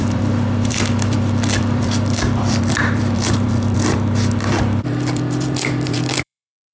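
Knife slicing through the crisp, pan-fried yufka pastry of a börek: scattered faint crackles and crunches as the flaky, buttery layers break under the blade, about one a second. The sound cuts off abruptly near the end.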